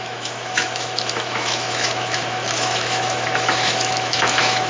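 Chef's knife sawing back and forth through a roast pork butt, crackling and scraping as it cuts the crusty outside, with many small irregular clicks.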